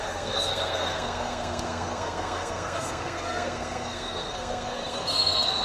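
Voices and general hubbub in a large, echoing indoor hall, with a whistle sounding briefly about half a second in and again, longer and louder, near the end.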